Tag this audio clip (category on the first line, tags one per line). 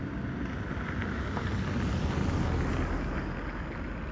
Sound effects > Vehicles
automobile
car
vehicle